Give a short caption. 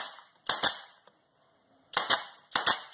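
Pneumatic brad nailer firing brads into pine boards: a rapid series of sharp pops, most in quick pairs.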